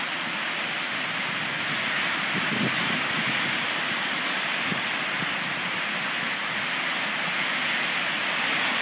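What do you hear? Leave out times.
Heavy waves on Lake Superior breaking along the shore in a steady rush of surf, with wind buffeting the microphone a few times.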